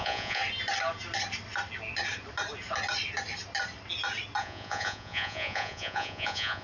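Cutlery clinking and scraping against a dish while eating, with many short irregular clinks, a few each second.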